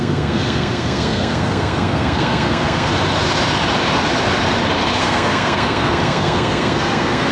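Airliner's engines, a steady rush that grows gradually louder as the plane draws nearer.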